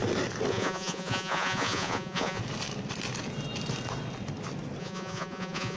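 Powdery freezer frost crunching and crackling as gloved hands dig into it and crumble it, with plastic rustling. The sound comes in irregular crackles, loudest about one and a half seconds in.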